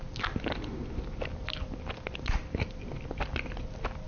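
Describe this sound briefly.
Close-miked mouth sounds of eating soft desserts: wet chewing with many sharp, scattered clicks and smacks, and three stretches of low rumble. A faint steady hum lies underneath.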